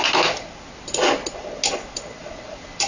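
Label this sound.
computer keyboard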